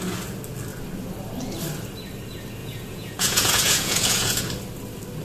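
A rustling rattle of dry whole spices being handled, one burst of about a second and a half near the middle, over faint room tone.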